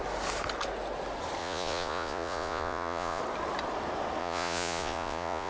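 Steady rushing noise of a flowing river, with wind rumbling on the microphone.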